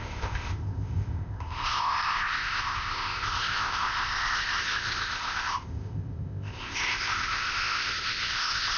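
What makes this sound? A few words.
concrete trowel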